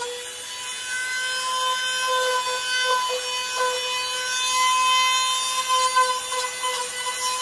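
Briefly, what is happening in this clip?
High-speed power tool running with a steady whine.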